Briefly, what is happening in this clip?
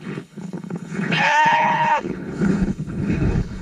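Sheep bleating.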